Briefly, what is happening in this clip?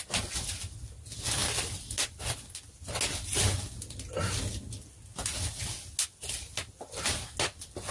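Wood fire in a stone fireplace crackling, with sharp irregular pops, while sticks are handled and pushed into the flames.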